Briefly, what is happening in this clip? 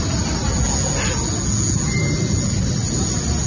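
Steady high-pitched chorus of night insects over a low rumble.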